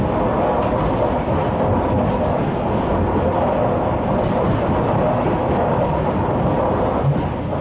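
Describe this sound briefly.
Carriage of an ER2K electric multiple unit running along the track, heard from inside: a loud, steady rumble with an even hum and a few sharp knocks.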